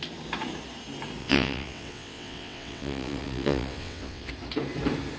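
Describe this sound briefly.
Toys and make-up pieces being handled: a series of light clicks and knocks.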